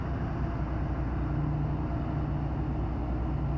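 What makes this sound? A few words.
machinery hum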